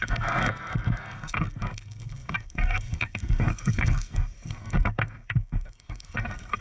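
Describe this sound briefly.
Wind buffeting the microphone of a camera carried by a skier moving downhill, with the skis hissing and scraping over snow and frequent sharp knocks.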